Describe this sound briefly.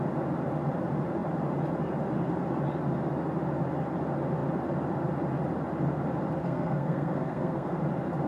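Steady cabin noise of an airliner in cruise, heard from inside the cabin: an even, unbroken drone of engines and airflow.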